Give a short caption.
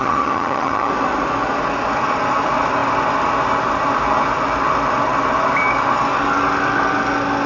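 Mazak CNC lathe running with a steady mechanical hum.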